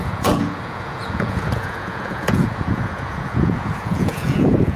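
Plastic pressure clips of a VW MK6 Jetta trunk-lid trim cover snapping loose as the panel is pulled off: two sharp snaps, about half a second and about two and a half seconds in, with dull knocks and rubbing of the plastic panel being handled.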